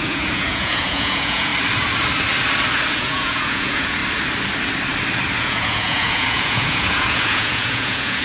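Car tyres swishing on a rain-soaked street as a car passes, a steady hiss that swells about one and a half to two and a half seconds in and again near the end.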